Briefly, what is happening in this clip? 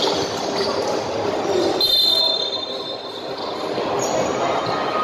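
Live basketball game in a large echoing hall: crowd chatter and the ball bouncing on the court.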